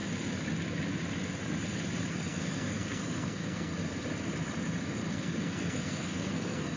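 Kubota DC-115 Plus combine harvester running as it cuts lodged rice: an even diesel engine sound with a constant hiss over it.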